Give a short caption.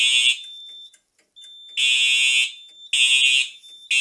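Fire alarm horns sounding the temporal-three evacuation signal: three short blasts, a pause.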